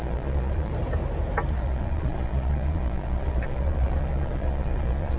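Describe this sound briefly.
Steady low rumble of a moving vehicle's engine and road noise.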